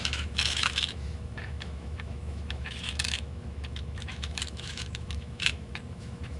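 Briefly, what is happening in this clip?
Small metal Purdue Pegboard pins, washers and collars clinking and rattling as fingers pick them from the board's cups and fit them into the holes: irregular light clicks and short clatters, over a steady low hum.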